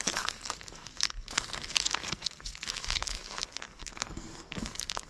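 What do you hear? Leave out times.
A hiker's footsteps crunching on a forest trail, with steady crackling under each step.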